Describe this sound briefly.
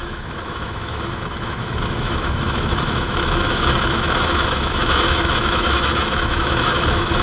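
Honda Africa Twin's parallel-twin engine with wind and road noise while riding.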